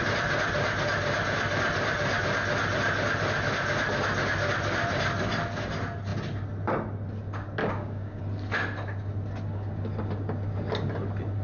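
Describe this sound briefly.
Workshop machine motor running steadily with a fast, even rattle over a low electrical hum.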